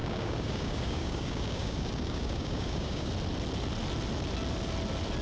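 Loud steady rush of wind and propeller-engine noise in the cabin of a small propeller plane in flight, with the jump door open.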